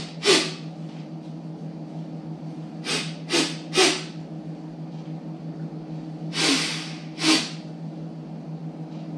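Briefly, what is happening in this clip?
A man's exaggerated mimed chewing and mouth-smacking noises for a bubblegum vocal warm-up, short noisy puffs in little groups of two to four with pauses between, over a steady low hum.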